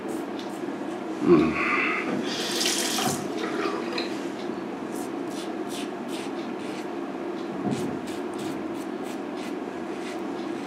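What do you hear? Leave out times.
Mühle R106 safety razor scraping through lather and stubble in many short strokes.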